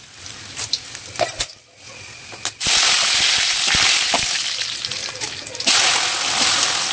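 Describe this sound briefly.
Mustard seeds, curry leaves and dried red chillies spluttering and sizzling in hot oil in an aluminium kadai. The sizzling goes on as boiled tapioca is stirred in.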